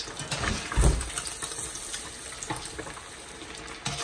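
Thin batter-coated panfish fillets deep-frying in hot oil, a steady sizzle, with a wire spider strainer stirring in the pot and a few light clicks. A dull thump about a second in.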